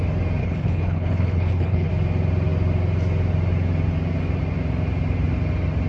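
Steady low rumble of running machinery, with a faint hum over it.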